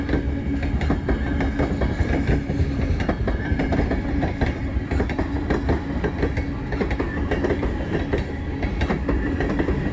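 Freight train's open-top gondola cars rolling past close by, a steady rumble with wheels clacking over the rail joints in quick succession.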